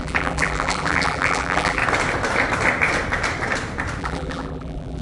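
Audience applauding, the clapping thinning out and stopping about four and a half seconds in.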